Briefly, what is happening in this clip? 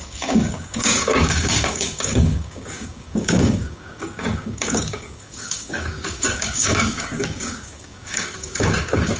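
White sheathed electrical cables being worked into a blue plastic electrical box by hand: irregular clicks, taps and rustles of wire against the plastic box.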